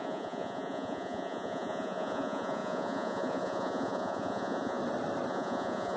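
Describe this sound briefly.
FlashForge Inventor 3D printer running: a steady whir of its cooling fans and motors.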